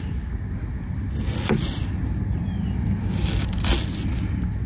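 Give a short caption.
Sharp clicks and snaps at irregular times, about half a dozen.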